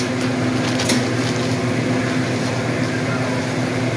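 Steady low hum of a small electric motor, with a brief rustle of plastic packaging being handled about a second in.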